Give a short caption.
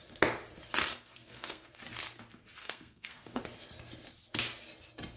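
Picsil gym chalk blocks, plain and dyed, being crushed and crumbled by hand in a box of chalk rubble: dry, irregular crunches and crackles, many in quick succession, with softer rustling of loose chalk between them.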